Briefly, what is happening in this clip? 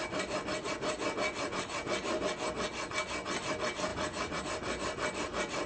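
Hand file worked in rapid, even strokes along the corner of a forged steel tapered reamer, the final filing that makes flat, sharp cutting edges.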